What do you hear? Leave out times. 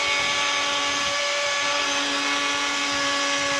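Electric chainsaw running and cutting into cave ice.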